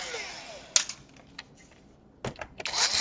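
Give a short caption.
Cordless electric screwdriver backing out the bottom-panel screws of a laptop.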